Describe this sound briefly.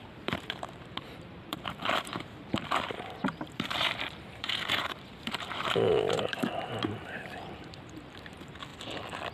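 Loose stones and gravel crunching and clacking as rocks are handled and stepped among.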